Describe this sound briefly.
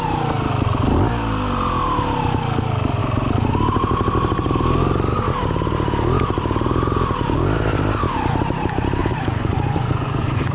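Trials motorcycle engine running at low revs while being ridden.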